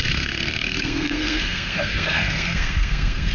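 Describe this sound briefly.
2019 KTM 350EXC-F dirt bike's single-cylinder four-stroke engine being ridden hard, rising and falling in revs.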